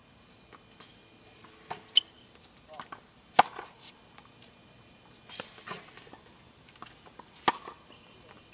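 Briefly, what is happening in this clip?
Tennis racket striking balls fed by a ball machine in forehand practice.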